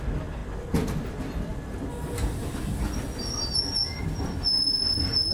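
Passenger train coaches rolling slowly past with a low rumble and a few knocks from the wheels. From about three seconds in, the wheels squeal in a steady high-pitched whine.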